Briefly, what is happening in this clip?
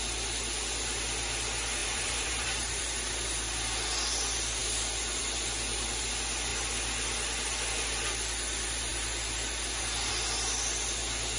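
Belt grinder running with a steady hiss as a 52100 steel knife blade is held against the belt and ground to a convex bevel to thin it.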